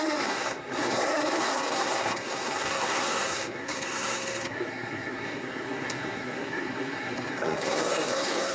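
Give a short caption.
Wood lathe spinning a fir tool handle, with a turning tool cutting the wood in passes that stop and start over the steady hum of the lathe motor. A few short knocks come from the tool meeting the work.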